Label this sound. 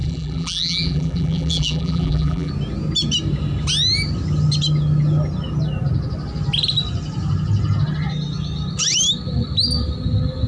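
canary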